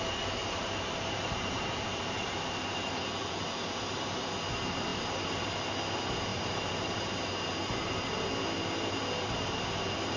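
Steady in-flight cockpit noise of an ATR 72: its twin turboprop engines and propellers running with airflow, and a few steady high whines on top.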